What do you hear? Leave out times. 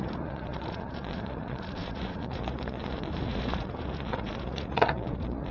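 Wind buffeting the microphone of a moving bicycle, a steady loud rumble with a few short sharp clicks.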